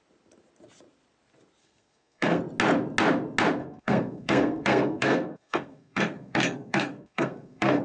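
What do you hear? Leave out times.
A mallet striking a multi-prong pricking iron (diamond stitching chisel) to punch stitching holes through leather.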